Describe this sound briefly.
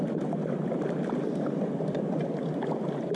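Shallow stream running over a stony bed, a steady rush of water.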